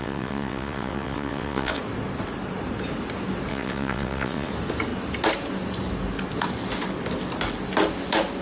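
Light plastic clicks and taps as parts of an Escura camera's plastic body and mounting plate are handled and pressed into place. Four sharper clicks come in the second half, two of them close together near the end.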